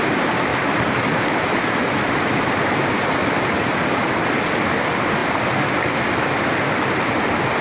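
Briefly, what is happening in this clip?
Waterfall on a mountain stream pouring over rock ledges: a steady, loud rush of falling water.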